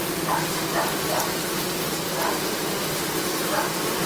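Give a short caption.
Honeybees buzzing: a steady low hum of wings, with short higher-pitched sounds scattered irregularly through it.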